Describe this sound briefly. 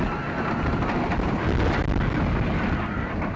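Steel roller coaster train climbing slowly with a steady mechanical hum.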